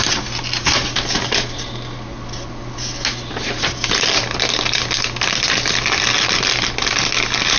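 Folded paper instruction leaflet rustling and crinkling as it is handled and folded, in quick irregular crackles.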